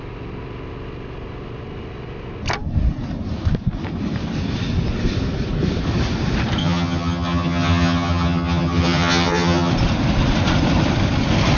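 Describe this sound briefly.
Yamaha Super Ténéré parallel-twin motorcycle riding on a dirt road, its engine and road noise running steadily.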